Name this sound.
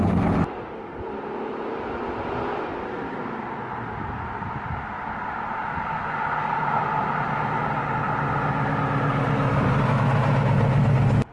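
car engine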